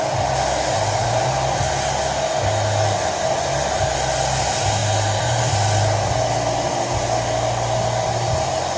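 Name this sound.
hair dryer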